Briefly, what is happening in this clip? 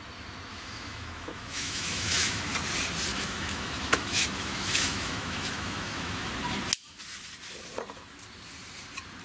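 Blade of a Cold Steel SR1 Lite folding knife carving wood, a run of scraping cuts taking off shavings.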